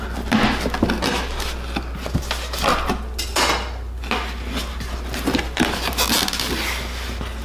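Knife cutting open the packing tape on a cardboard box: irregular scrapes, clicks and knocks of blade on cardboard, with the cardboard flaps being pulled open near the end.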